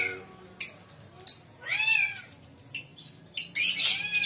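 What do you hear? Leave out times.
Caged lovebirds calling.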